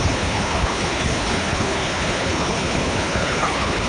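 Shallow rocky stream flowing over stones: a steady, even rush of running water.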